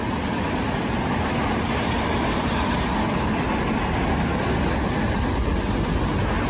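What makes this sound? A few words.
road traffic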